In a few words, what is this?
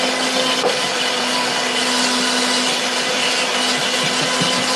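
blender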